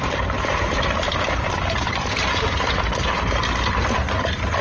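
Corn popper push toy rolling along concrete, with the balls inside its plastic dome popping and clattering in quick, irregular clicks, over a steady low hum.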